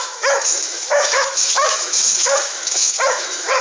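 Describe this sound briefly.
A pack of scent hounds baying on wild boar, many short barks overlapping in a rapid, unbroken chorus.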